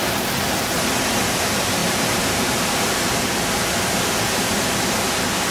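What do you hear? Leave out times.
La Fortuna Waterfall, a tall single plume plunging into its pool: a loud, steady rush of falling water.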